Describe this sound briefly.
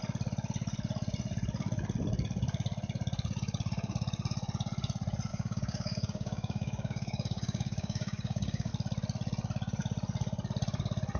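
1963 Gravely Model L walk-behind tractor's single-cylinder engine running steadily as the tractor drives across the lawn pulling a riding sulky.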